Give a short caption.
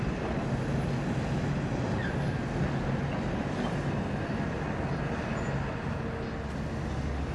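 Heavy excavator's diesel engine and hydraulics running under load while it dumps crushed concrete demolition debris into a semi truck's steel tipper body, the rubble clattering and knocking.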